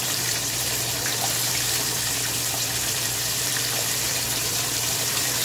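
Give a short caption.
Battered chicken wings deep-frying in hot oil in a wok: a steady, continuous hissing sizzle of bubbling oil, with a low steady hum underneath.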